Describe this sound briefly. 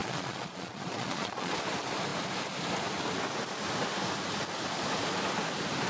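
Heavy rain and strong gusty wind in a thunderstorm, a steady loud rush with wind buffeting the microphone.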